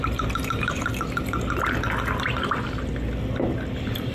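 Wine glugging out of a bottle onto ice in a glass: a quick, even run of glugs, about six a second, that rise in pitch as the glass fills and stop about two and a half seconds in. A light knock follows about a second later.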